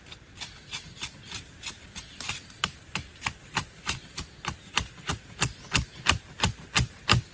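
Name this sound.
machete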